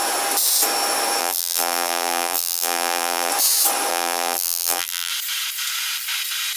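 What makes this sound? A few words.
welder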